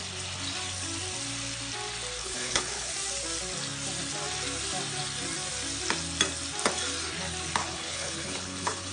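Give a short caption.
Small dried fish (ndakala) frying with onions and peppers in hot oil in a pan, sizzling steadily while a spatula stirs them.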